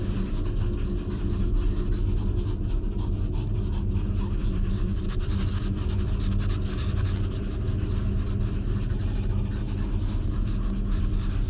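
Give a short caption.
Low, steady droning ambience of a horror film's soundtrack: sustained low tones with a faint scratchy hiss over them.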